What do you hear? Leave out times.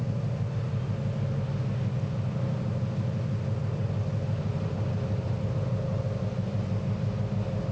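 Anchor handling tug Centaurus's twin diesel engines running as the tug manoeuvres off the quay: a steady low rumble with a faint hum above it.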